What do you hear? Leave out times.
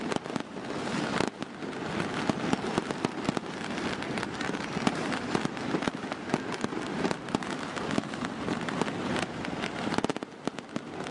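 Many fireworks and firecrackers going off at once across a city: a dense, continuous barrage of pops, bangs and crackles.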